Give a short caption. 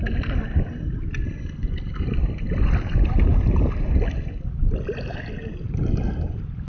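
Shallow seawater sloshing and gurgling around a person's legs as she wades, with wind buffeting the microphone in uneven low rumbling gusts.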